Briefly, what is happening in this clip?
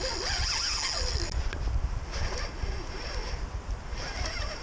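Spinning reel buzzing in several short bursts while a hooked fish is played.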